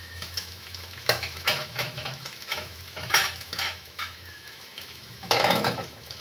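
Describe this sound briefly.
Minced meat and onion frying in a pan on a gas stove, a steady low sizzle.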